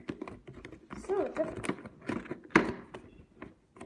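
Cardboard toy box being handled: a string of light clicks and taps from fingers and cardboard, with one louder knock a little before three seconds in, and a short spoken word.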